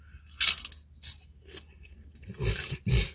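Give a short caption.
Person biting into and chewing a crisp battered pickle fry, crunching close to the mouth.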